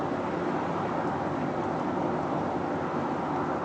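Steady road and tyre noise of a Honda Freed+ Hybrid cruising, heard from inside the cabin, an even rush with no distinct engine note.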